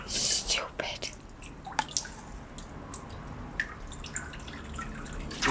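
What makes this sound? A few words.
water splashing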